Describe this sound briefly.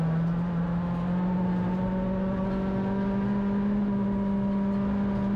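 Škoda Fabia R5 rally car engine running at fairly steady high revs, its pitch dipping briefly and recovering several times, as when the driver lifts off and changes gear.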